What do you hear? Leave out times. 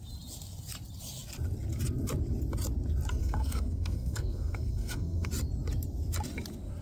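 Knife blade carving and shaving wood by hand: a run of short, sharp cuts and scrapes.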